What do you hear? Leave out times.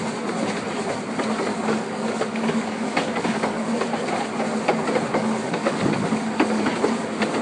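Narrow-gauge steam railway's open passenger carriages running along the track: a steady rumble and low hum from the wheels on the rails, with irregular clicks and knocks.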